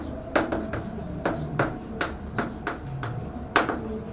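Chalk writing on a blackboard: about a dozen short taps and scratches of the chalk stick as words are written by hand, the sharpest stroke near the end.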